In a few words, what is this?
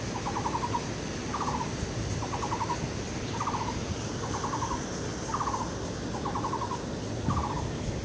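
animal call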